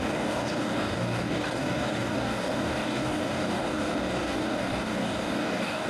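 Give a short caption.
A steady mechanical hum of a running motor, unchanging in level throughout, with a couple of faint ticks.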